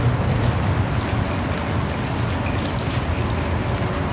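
Steady rain falling during a thunderstorm, with a few sharp drip ticks close by over a low steady rumble.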